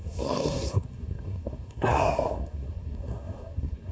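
A man breathing twice, close to a phone's microphone, in two soft breaths about two seconds apart.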